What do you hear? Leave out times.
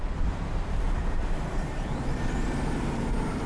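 A Pullman-Standard "Wartime" PCC streetcar rolling slowly around a curved loop track at a distance, under an uneven low rumble.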